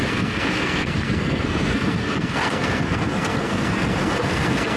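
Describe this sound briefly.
Kobelco SK200 hydraulic excavator's diesel engine running steadily under load as the machine digs wet sand and gravel from a riverbed.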